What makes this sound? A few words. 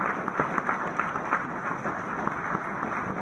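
applause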